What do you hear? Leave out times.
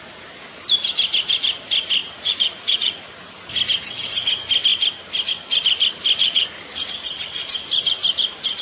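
Collared kingfisher calling.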